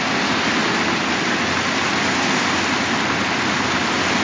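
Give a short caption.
Small waves breaking and washing over a rocky shore, a steady hiss of surf.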